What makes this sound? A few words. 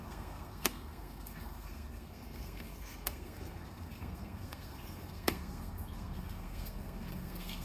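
water drip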